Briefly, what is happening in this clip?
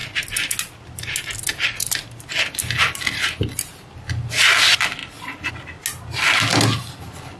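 Small magnetic balls clicking and clattering as they snap together and are handled, in quick irregular clicks.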